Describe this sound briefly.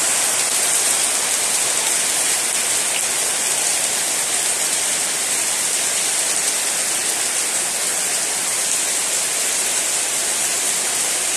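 Heavy tropical rain pouring down in a dense, steady hiss.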